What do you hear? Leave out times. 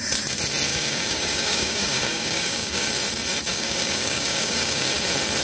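Gas-shielded MIG welder laying a weld bead on steel.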